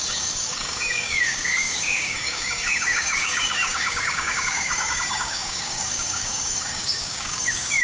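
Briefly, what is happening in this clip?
Natural soundscape of assorted birds chirping and calling over a steady, evenly pulsing insect chorus.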